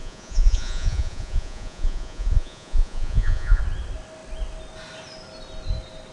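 Irregular low thuds and rumbles, with a few faint bird chirps in the background; a soft, held chime-like tone begins about four seconds in.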